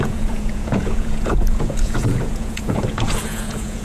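Small waves lapping and knocking against a boat hull, with scattered light ticks and a faint steady hum underneath.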